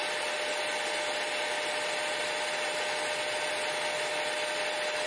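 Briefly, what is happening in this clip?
DeWalt portable thickness planer running as it planes a wooden post: a steady, loud motor whine with the rush of the cutter head.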